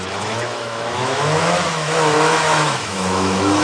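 FSO Polonez Caro's Rover 1.4 four-cylinder engine revving hard, its pitch climbing about one and a half seconds in, dropping near three seconds, then rising again.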